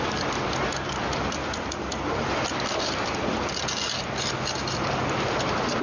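Light, irregular clicking and tapping of fishing tackle being handled, a spinning reel and rod being fitted together, over a steady wash of wind and sea. One duller knock comes near the end.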